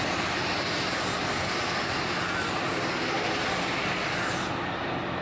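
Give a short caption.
The fishing vessel Northwestern's diesel engine running under way, heard as a steady low drone under a steady hiss.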